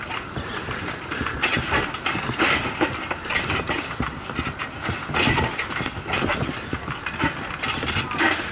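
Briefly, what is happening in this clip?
Irregular light clicks, knocks and rattles from a bicycle ridden along a concrete sidewalk.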